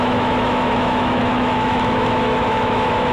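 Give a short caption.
John Deere 2256 combine harvester working through soybeans: its diesel engine and threshing machinery run loud and steady, with a steady high hum over the din.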